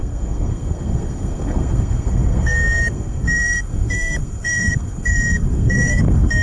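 A paragliding variometer beeping seven times in quick, even succession, the climb tone that signals the glider is rising. The pitch rises slightly after the first beep, over a steady low rush of wind on the microphone.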